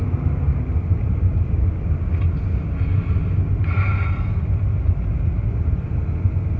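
Steady low rumble of a car's engine and road noise heard from inside the cabin as the car moves slowly.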